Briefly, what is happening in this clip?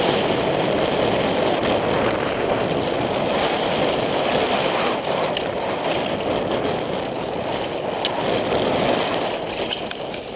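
Downhill mountain bike ridden fast on a dirt and rock trail, heard from a helmet camera: a steady rush of wind on the microphone with tyre noise, and scattered clicks and rattles from the bike over rough ground.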